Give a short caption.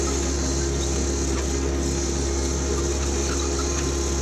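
Diesel engine of a Jacobsen HR-5111 rotary mower running steadily while the machine is driven, a constant loud drone with a deep rumble under it.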